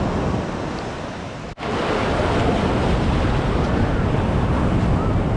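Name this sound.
ocean surf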